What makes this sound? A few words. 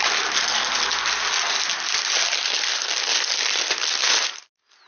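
plastic bag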